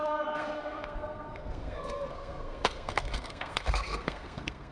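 A steady pitched tone stops about half a second in. From about three seconds on comes a fast, irregular run of sharp knocks and clatters on wood.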